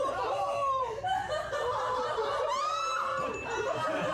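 Several people laughing and snickering together, with a high-pitched squeal of laughter about two and a half seconds in.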